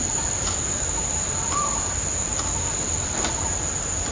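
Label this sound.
bird call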